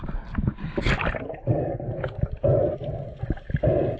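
Water gurgling and sloshing around an action camera at and just below the sea surface, in uneven bursts about once a second. A short laugh comes at the very start.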